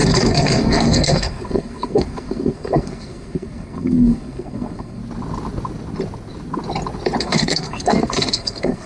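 Inside a vehicle rolling slowly over a dirt track: a low rumble from engine and tyres, with bursts of jangling and rattling from loose items in the cab in the first second or so and again about seven to nine seconds in.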